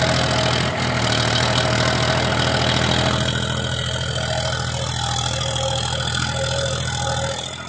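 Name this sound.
tractor engine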